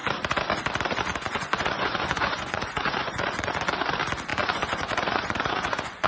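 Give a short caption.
A long string of firecrackers going off in a rapid, continuous crackle of bangs.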